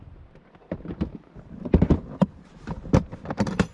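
Fishing gear being handled and rummaged through: a run of sharp clicks and knocks starting about half a second in, with a brief high ring near the end.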